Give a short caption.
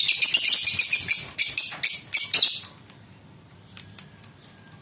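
Fischer's lovebirds giving shrill, high-pitched chattering calls in bursts: short volleys.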